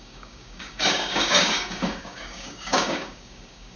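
A plastic bowl knocking and scraping against a disposable aluminium foil tray as sauce is poured out. There are two bursts of clatter: a longer one about a second in and a shorter one near three seconds.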